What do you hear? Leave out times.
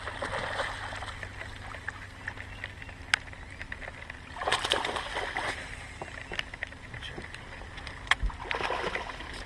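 Sounds of a largemouth bass being fought and landed from a boat: a steady low rumble with a few sharp knocks and several short, louder splashy bursts of noise.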